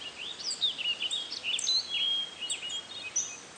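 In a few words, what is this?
bird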